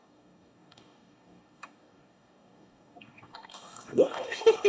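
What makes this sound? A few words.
kinetic sculpture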